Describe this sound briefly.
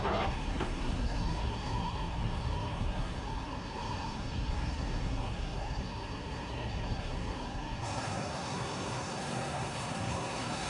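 M1A2 Abrams tank moving slowly onto a low-loader trailer: its gas-turbine engine gives a steady whine over a low rumble.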